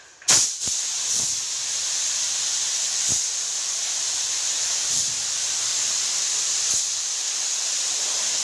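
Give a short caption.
Compressed-air spray gun spraying the lacquer top coat onto a wooden door.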